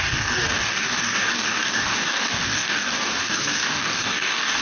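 Steady rush of running water from a rocky mountain stream near a waterfall.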